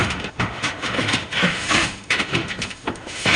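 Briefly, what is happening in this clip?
A car's engine under-shield scraping, rubbing and clattering as the last fasteners come free and it is worked down off the underbody, in a series of irregular scrapes and knocks.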